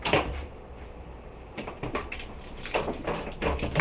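Several sharp knocks and clatters as air fryer plugs are pulled from wall outlets. The loudest comes about a third of a second in and another near the end.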